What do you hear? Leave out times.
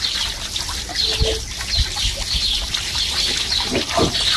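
Outdoor ambience of small birds chirping over and over in quick bursts, with water trickling faintly underneath.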